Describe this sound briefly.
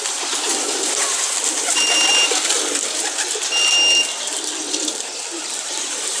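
Racing pigeons cooing at the loft, a steady run of low throbbing coos throughout.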